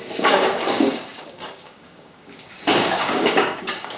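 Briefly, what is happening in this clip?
Steel weight plates and chain clinking in separate bursts as they are hoisted by rope and pulley against a glued wood joint.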